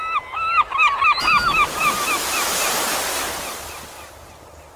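Gulls calling, a quick run of repeated cries, over a rush of sea surf that swells up about one and a half seconds in and fades away by about four seconds.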